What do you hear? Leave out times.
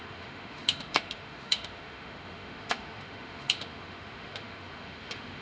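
About a dozen sharp clicks and taps at irregular intervals, from handling a soldering iron and a spring-loaded desoldering pump on a circuit board while desoldering a resistor, over steady low background noise.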